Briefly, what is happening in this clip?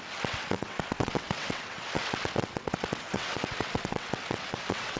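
Large fireworks display.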